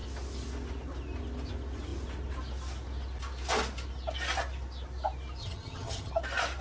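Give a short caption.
Chickens clucking among many faint small-bird chirps.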